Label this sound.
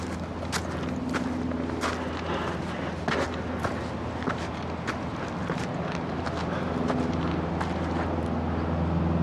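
footsteps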